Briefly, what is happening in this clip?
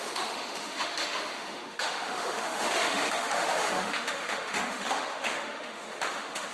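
Skateboard wheels rolling on rough concrete and trucks grinding a concrete ledge.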